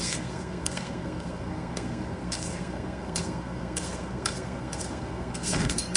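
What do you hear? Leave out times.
Two steel spatulas chopping, tapping and scraping milk on a stainless steel ice cream roll cold plate as it freezes.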